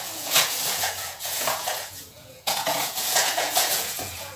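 Popped popcorn rustling and crunching as it is scooped and pushed about with a plastic cup in a popcorn machine's glass cabinet, with light scraping and clatter and a short pause about two seconds in.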